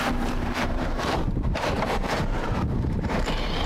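Wind buffeting the microphone as a loud, uneven low rumble, with scattered knocks and rustles from the camera being handled.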